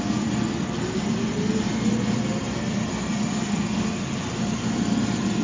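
Steady mechanical background noise: a low hum with a hiss over it. A faint tone rises in pitch from about a half to two seconds in.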